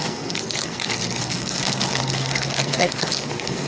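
Crinkling of a small plastic wrapper being handled and opened by hand, with irregular sharp crackles throughout.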